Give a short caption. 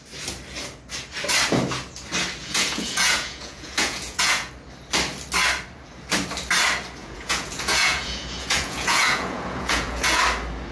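Wet cement mortar being scooped from a tub with a mason's steel trowel and flung onto a bare brick wall as a chapisco spatter coat.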